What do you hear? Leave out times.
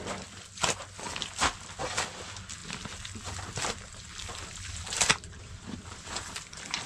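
Water sloshing and splashing in irregular bursts, with scattered clicks and knocks.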